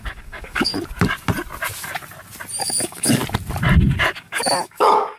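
A dog panting and snuffling, with irregular clicks, then a single short bark near the end.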